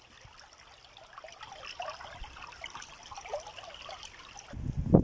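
Small forest stream faintly trickling and babbling over stones and fallen logs. About four and a half seconds in, a much louder, rough, low rumbling noise starts abruptly.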